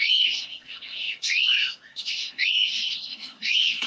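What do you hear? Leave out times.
Caged zebra and Bengalese finches calling.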